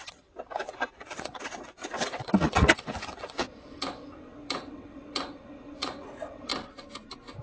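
Vevor diesel heater starting up: from about four seconds in, a regular tick about every 0.7 s, typical of its fuel dosing pump, over a faint fan hum. The hum swells deeper near the end. Scattered clicks and knocks come in the first three seconds.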